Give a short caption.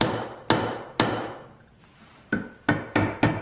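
Hammer driving a chisel to trim the protruding wedged leg tenons flush with a wooden stool seat.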